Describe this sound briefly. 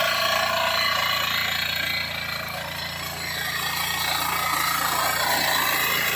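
KisanKraft KK-IC-350D mini power tiller's diesel engine running under load as its rotary tines churn through soil.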